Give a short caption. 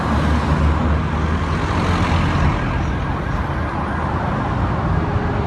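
Sirens on a slow convoy of security-patrol and emergency vehicles driving past.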